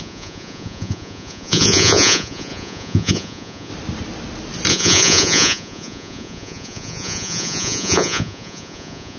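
A kitchen knife slicing into a halved onion on a wooden cutting board. There are about four separate cuts, each a brief crisp tearing noise as the blade goes through the onion layers. The last cut is longer and ends with a sharp knock of the blade on the board.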